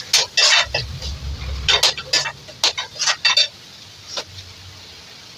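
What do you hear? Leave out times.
Metal spoon knocking and scraping against a steel kadhai while a curry is stirred.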